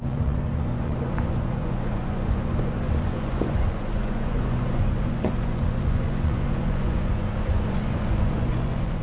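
Jeep Wrangler engine running steadily at low speed as it crawls along a rocky dirt trail, heard close up from the hood, with a few light knocks.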